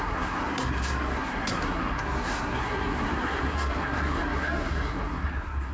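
Lift car doors of a 2002 KleeMann lift sliding shut, with several clicks and knocks over a steady low rumble.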